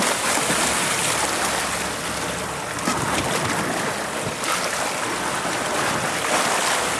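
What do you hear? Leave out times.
Water splashing and churning as a hooked bluefin tuna thrashes at the surface beside a boat hull, over steady sea and wind noise on the microphone.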